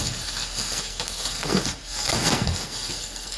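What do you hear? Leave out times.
Bubble wrap and plastic bags of polystyrene packing peanuts being handled, pulled apart and cut open with a knife: irregular crinkling and rustling with sharp crackles and rips.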